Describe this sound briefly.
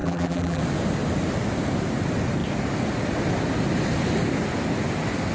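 Steady rushing noise of ocean surf breaking and washing up a sandy beach, mixed with wind rumbling on the microphone.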